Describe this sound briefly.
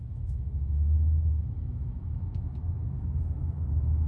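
Low, steady rumble of a car driving on city roads, heard from inside the cabin: engine and tyre noise.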